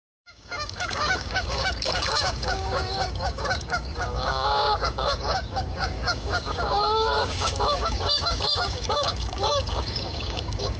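A flock of geese honking, many short overlapping calls one after another, over a low steady rumble.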